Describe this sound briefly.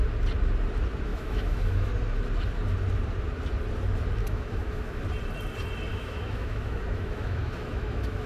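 Steady low rumble of city street traffic.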